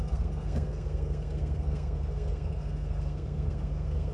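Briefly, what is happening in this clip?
A train's engine running steadily at idle: a constant low hum with no change in pitch.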